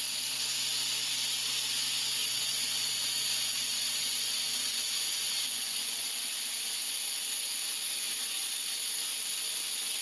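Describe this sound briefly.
Compressed air hissing steadily through a bladeless Tesla turbine with carbon fibre discs and ceramic bearings, spinning at about 6,500 RPM under the electrical load of a small generator lighting bulbs.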